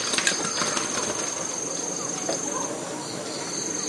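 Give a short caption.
Night farmyard ambience: insects trill in a steady high whine that stops and starts, with short pulsed chirps beneath it, while chickens cluck softly.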